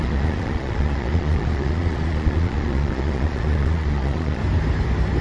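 JR Shikoku 2700 series diesel express train pulling out of the station, its engines running under power with a steady low drone.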